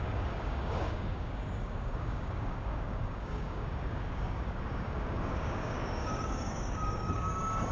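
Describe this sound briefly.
Steady road noise of a car driving at highway speed: a low rumble of tyres and wind.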